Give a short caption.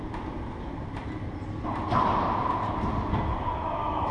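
Racquetball rally in an enclosed court.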